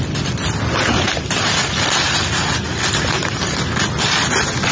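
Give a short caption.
Handling noise.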